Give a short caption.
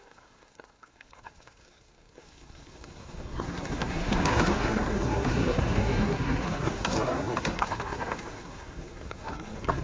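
Mountain bike riding fast down a forest dirt trail: a steady rush of tyre and wind noise with rattles and knocks from the bike over bumps.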